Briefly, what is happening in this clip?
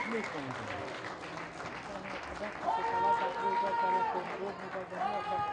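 Men's long drawn-out shouts, three in turn, over light scattered clapping: people cheering a goal just scored.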